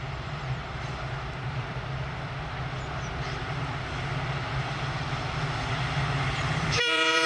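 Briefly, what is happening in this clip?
An Indian Railways WDP4D diesel locomotive (EMD two-stroke V16) approaches with its engine drone growing louder.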